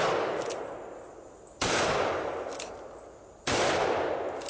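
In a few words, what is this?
shotgun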